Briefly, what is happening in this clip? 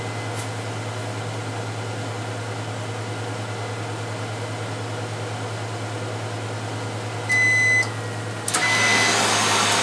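AX-HC2 oven running with a steady low hum as its timer runs out.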